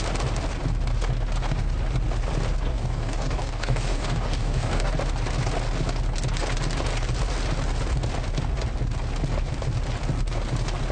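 Rain pattering on a car's glass and body, heard from inside the cabin over a steady low road and engine rumble.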